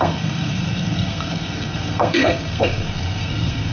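Peas, onion and tomato frying in a pot on a gas stove: a steady, quiet sizzle, with a few short knocks, the loudest about two and a half seconds in.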